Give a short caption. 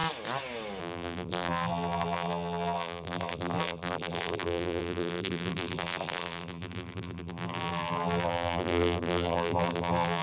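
Stihl MS 660 two-stroke chainsaw running at low speed.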